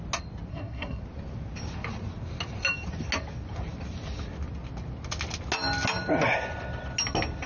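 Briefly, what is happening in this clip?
Hand tools clinking and knocking against a car's exhaust hardware as a pipe wrench and a ratchet work the stubborn, rusty flange nuts of the exhaust mid-pipe loose. The sound is a run of irregular sharp metal knocks and clicks.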